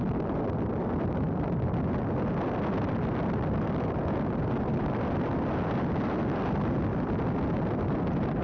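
Steady loud rumble of wind buffeting the microphone while riding along a road at speed, with no pitch or rhythm standing out.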